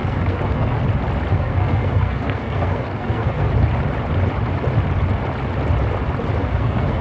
The old church of Geamana village is partially submerged by polluted water tainted with different chemicals from the copper mine near Rosia Montana, central Romania. The lake is changing colour according the technology used up in the mine.